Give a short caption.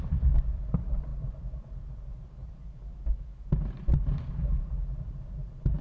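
Distant aerial firework shells bursting.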